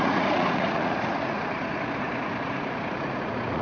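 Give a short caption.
Road vehicles' engines running and passing, in several short stretches joined by abrupt cuts. In one stretch an engine's pitch rises as it accelerates.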